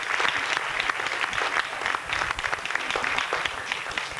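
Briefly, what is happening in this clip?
Audience applause.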